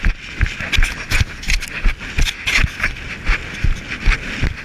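Footfalls of a runner jogging over grassy mountain ground: steady thuds about three a second, with swishing between them.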